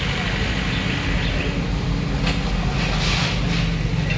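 Diesel engines of backhoe loaders running steadily during demolition of roadside buildings. There is a sharp crack about two and a half seconds in, and clattering, crashing rubble a second later.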